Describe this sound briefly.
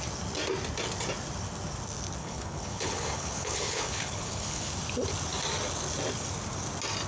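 Belgian endive halves sizzling on a hot Craycort cast iron grate over charcoal.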